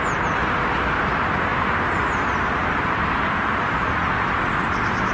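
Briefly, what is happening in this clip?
Steady outdoor background noise with no train and no crossing bell, and faint, short, high-pitched bird chirps falling in pitch several times.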